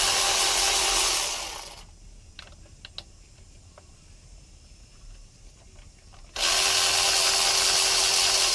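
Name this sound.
drill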